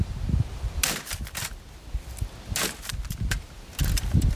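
Paintball gun firing at a plastic box fan: two sharp pops, about a second in and again almost two seconds later, with fainter clicks between them. A low rumble starts near the end.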